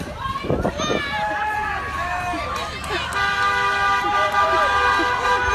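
Wordless voices and shouts, then a car horn held down continuously from a little under three and a half seconds in, with voices still going over it.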